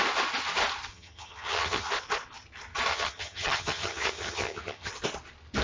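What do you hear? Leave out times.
A plastic bag crinkling as it is shaken with chicken wings and seasoned flour inside to coat them. The shaking comes in runs.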